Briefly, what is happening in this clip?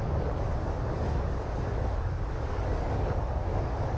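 Steady wind and road noise from a car on the move, a constant deep rumble with a rushing hiss over it.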